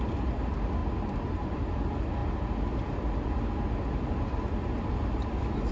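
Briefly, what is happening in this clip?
Steady driving noise inside a Ford Crown Victoria cruising on a wet two-lane road: a low drone from the engine and the tyres on wet pavement, with a faint steady whine above it.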